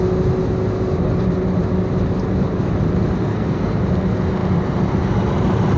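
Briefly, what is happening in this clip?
Road vehicle's engine droning at cruising speed over steady road noise.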